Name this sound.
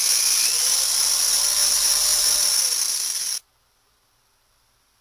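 electric drill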